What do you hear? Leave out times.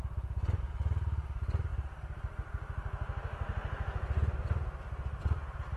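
Small motorcycle engine running at low speed as the bike rolls slowly along, a steady low putter.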